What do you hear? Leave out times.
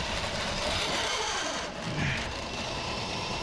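Milwaukee powered drain snake running, its motor spinning a steel cable fed into a kitchen sink waste pipe to clear a partial blockage. The motor runs steadily, dipping briefly a few times.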